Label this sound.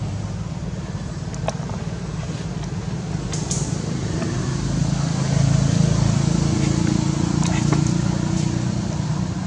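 vehicle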